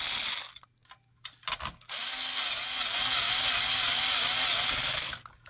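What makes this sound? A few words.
power tool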